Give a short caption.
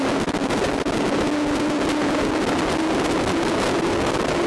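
Onboard sound of a soap box cart careering down a road.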